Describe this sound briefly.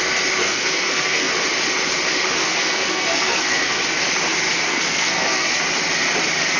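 Heidelberg MOZP sheetfed offset printing press running steadily at speed, a continuous even mechanical noise.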